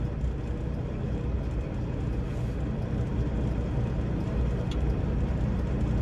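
Semi-truck's diesel engine running at low revs, a steady low rumble, as the rig is maneuvered slowly into a loading dock.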